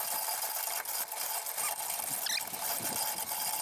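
Hand-cranked Walters Fencing wire winder reeling in rusty barbed wire: a steady scraping hiss with many small clicks and ticks as the wire is dragged in and wound onto the spool, and a brief faint squeak about halfway through.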